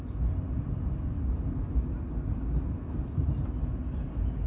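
Low, steady rumble of a New York City subway train running on elevated tracks.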